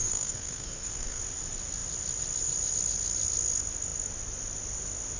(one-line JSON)
{"title": "Chindrieux, France - prairie zen", "date": "2022-07-10 18:00:00", "description": "Au bord de la route du col du Sapenay une prairie sèche très diversifiée entourée de forêt, combinaisons rythmiques favorables à l'apaisement . Passage d'une voiture en descente et d'un scooter en montée.", "latitude": "45.83", "longitude": "5.87", "altitude": "846", "timezone": "Europe/Paris"}